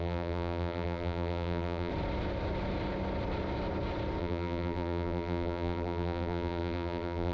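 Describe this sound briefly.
Yamaha Ténéré 700's 689 cc parallel-twin engine running at a steady cruise, a constant drone with no revving or gear changes.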